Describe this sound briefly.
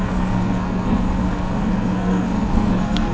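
A steady machine hum with a constant low drone and a fainter higher whine.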